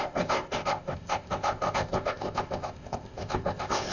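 A coin scraping the scratch-off coating of a paper lottery ticket in rapid repeated strokes, a dry rasping scratch.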